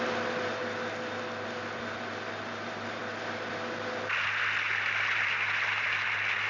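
Steady noise of oil drilling rig machinery, with a few steady hum tones under it; a louder hiss cuts in about four seconds in.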